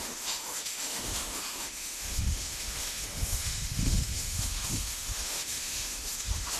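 Garden hose spray nozzle hissing steadily as water jets onto a horse's leg and splashes onto wet brick paving, with bouts of low rumbling.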